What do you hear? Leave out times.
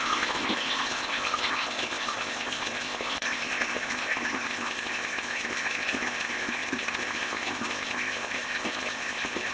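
Flowing water in several short takes.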